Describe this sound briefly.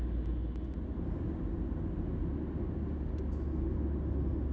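Steady low rumble of a car driving, engine and road noise without letting up.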